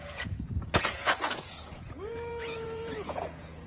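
Traxxas Revo 2.0 RC monster truck landing a ramp jump: a cluster of sharp knocks about a second in, one much harder than the rest. Then its motor whines under throttle, rising, holding one steady pitch for about a second and dropping away.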